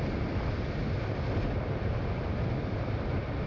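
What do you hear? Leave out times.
Motorcycle riding along a road, its engine running under heavy wind rush on a head-mounted camera.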